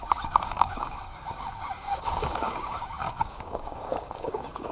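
Footsteps on dry grass mixed with the clicking of a baitcasting reel being cranked to bring in a hooked bass; a run of quick clicks in the first second and a half, then scattered ones.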